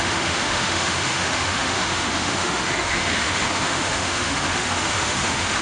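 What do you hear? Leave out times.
Steady engine noise from fire apparatus at work, with a hiss over it, as hose streams play on the wreck.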